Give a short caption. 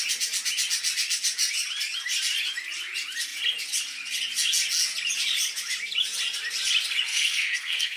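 Budgerigar chattering, a continuous stream of rapid squawks and chirps.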